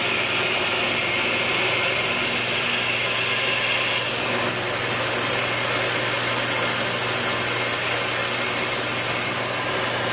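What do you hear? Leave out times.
Electric 3-in-1 rice mill with blower running steadily while milling rice: a constant motor hum under an even rushing noise.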